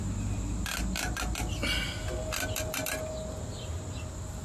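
Bicycle wheel spokes being worked by hand with a spoke wrench: small metallic clicks in quick runs, about a second in and again around two and a half to three seconds in, with a faint ring in between. The spokes are still too loose and need another round of tightening.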